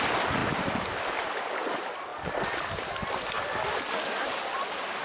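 Small sea waves washing and lapping at the shore: a steady wash of water with many small trickling ticks, louder at the start and then easing off a little.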